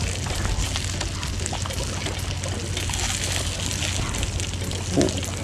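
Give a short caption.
Thin pieces of seasoned cutlass fish sizzling in hot oil in a frying pan, a steady hiss with small crackles of spitting oil.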